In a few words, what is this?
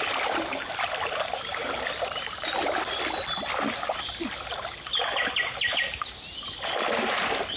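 wading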